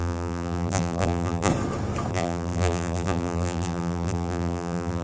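Kitchen utensils tapping and clicking lightly against a pan and plate while pasta is served, in a scatter of faint, irregular clicks.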